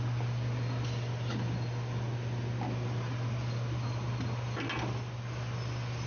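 Electric forklift running with a steady low hum, with a few light knocks and rattles, the loudest about four and a half seconds in.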